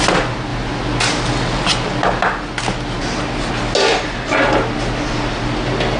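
Chef's knife cutting a green bell pepper on a plastic cutting board: a scattering of sharp knocks of the blade against the board, the loudest about three and a half seconds in, over a steady low hum.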